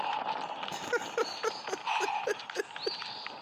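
Footsteps of a person running fast on a path, with quick voiced panting breaths, about three a second, starting about a second in.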